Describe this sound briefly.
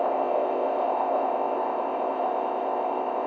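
Osprey calling in four bursts of quick, repeated whistled chirps.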